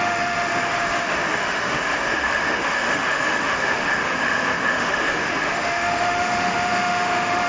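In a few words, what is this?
bicycle tyres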